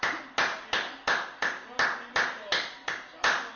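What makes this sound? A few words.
hand clapping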